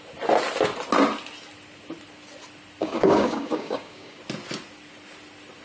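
Handling noises: objects knocked and set down in a few short clattering bursts, then two light clicks, over a faint steady hum.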